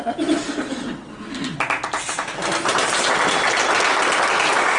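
Audience applauding, starting about one and a half seconds in and building to a steady loud clatter of many hands; a few voices are heard before it starts.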